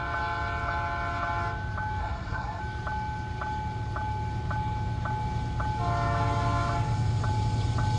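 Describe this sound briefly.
GE ES44AC diesel-electric locomotive approaching a level crossing. It blows its multi-note air horn in the crossing pattern, long, long, short, long.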